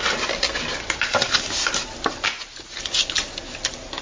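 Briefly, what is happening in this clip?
Bone folder scraping along the score lines of pink card stock to burnish the folds, with irregular paper rustling and light clicks and taps as the sheet is turned and pressed.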